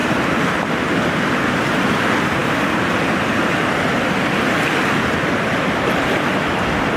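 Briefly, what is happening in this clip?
A river in flash flood, its brown water rushing steadily over and across gravel.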